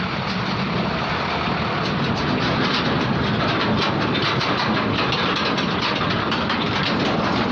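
Hino 500 diesel truck with a flatbed semi-trailer driving slowly past close by: engine running under a steady rush of tyres crackling over loose gravel, loud the whole time the cab and trailer go by.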